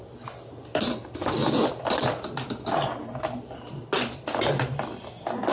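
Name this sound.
handling noise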